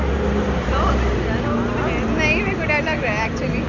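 Street noise: a steady low engine rumble from a nearby road vehicle that drops away about one and a half seconds in, with people's voices over it.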